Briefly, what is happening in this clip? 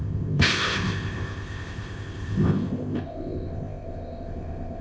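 Bus running, heard from inside the cabin.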